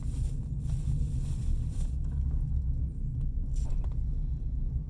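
Passenger train running, heard from inside the carriage: a steady low rumble, with stretches of hiss in the first two seconds and a brief sharp noise just before four seconds in.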